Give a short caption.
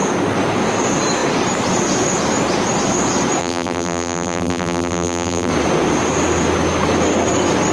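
Insects trilling in a steady, high, slightly pulsing tone over a hiss of background noise, with faint scratches of a 0.7 mm mechanical pencil writing on paper.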